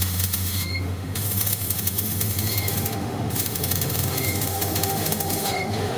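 Stick (arc) welding on sheet steel: a steady crackling sizzle of the arc, breaking off briefly two or three times, over a steady low hum that stops shortly before the end.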